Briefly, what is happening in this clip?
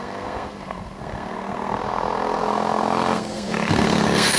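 1957 Triumph Tiger Cub T20C's 200 cc single-cylinder four-stroke engine approaching under acceleration, its pitch rising through the gears with two brief dips at the shifts, getting steadily louder and loudest as it passes close by, the pitch falling as it goes past.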